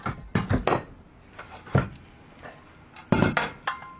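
Metal parts of a Lagun table mount, the bracket and its post, clinking and knocking together as they are picked up and handled. A series of sharp knocks comes at irregular intervals, the loudest cluster about three seconds in, and the last one leaves a brief ring.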